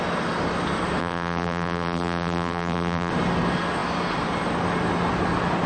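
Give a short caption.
Steady jet engine noise from a narrow-body airliner landing and rolling out on the runway, with a constant low hum underneath.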